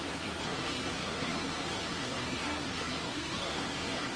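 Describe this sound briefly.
Aero Boero AB-115 light aircraft's single piston engine and propeller running steadily in flight, heard from inside the cockpit as a loud, even drone with a steady low hum.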